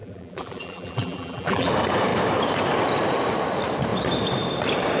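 Badminton rally in a large hall: about half a dozen sharp racket strikes on the shuttlecock spaced a second or so apart, with short high squeaks of shoes on the court. The background noise jumps up in level about one and a half seconds in.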